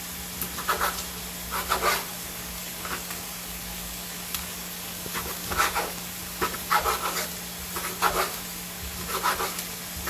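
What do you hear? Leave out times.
Kitchen knife cutting raw squid into strips on a wooden cutting board.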